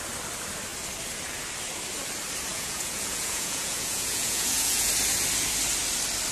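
Heavy rain falling, a steady hiss that swells slightly about four seconds in.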